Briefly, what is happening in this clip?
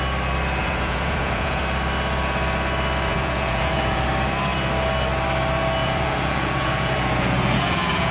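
Tracked smoke-exhausting fire-fighting robot running steadily as it drives and turns, its machinery making a continuous drone with a few faint whining tones on top.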